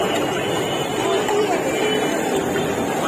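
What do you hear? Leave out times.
Busy street-stall din of nearby voices.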